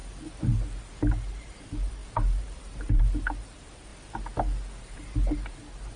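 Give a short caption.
Water slapping and knocking against a kayak's hull at sea.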